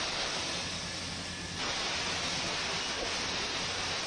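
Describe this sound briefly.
Plasma cutter cutting steel plate.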